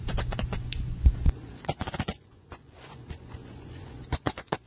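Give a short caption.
Asphalt shingles being handled and set in place on a roof: faint, scattered taps, scrapes and rustles.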